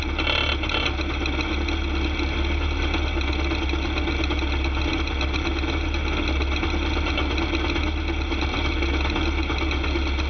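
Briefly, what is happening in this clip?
Small go-kart engine idling steadily with the kart at a standstill.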